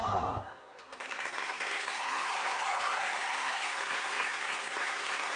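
A choir's singing cuts off in the first second, and after a brief lull a studio audience breaks into sustained applause, with a voice briefly rising over it about two seconds in.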